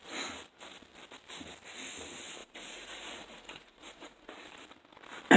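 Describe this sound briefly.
Paper napkin rustling and small eating noises.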